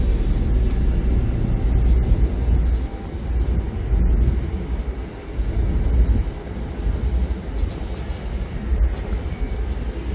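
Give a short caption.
A harbour ferry under way, heard from its open deck.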